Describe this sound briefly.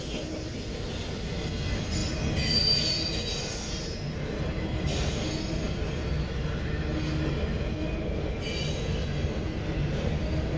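CSX autorack freight cars rolling past close by: a steady rumble of steel wheels on rail.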